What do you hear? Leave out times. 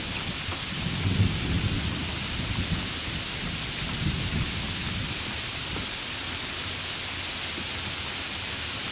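Heavy rain falling steadily on leaves and garden, a constant hiss.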